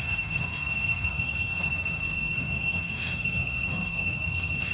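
Steady, high-pitched drone of cicadas, one unbroken whine, with a few faint ticks.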